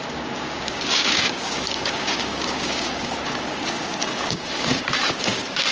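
Black plastic trash bag rustling and crinkling in two bursts as hands dig through it, with the wicker case being handled and a single sharp click partway through, over a steady background hiss.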